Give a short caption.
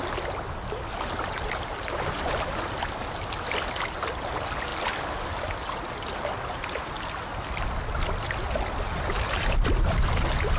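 Aquarium water trickling and gurgling steadily, as water circulates in a goldfish tank.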